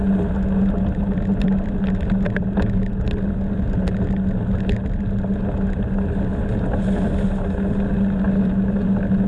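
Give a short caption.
Gravel bicycle rolling fast over a gravel road, heard from on the bike: a steady rolling rumble and wind on the microphone with a low hum, broken by frequent small rattles and clicks from the bike and stones.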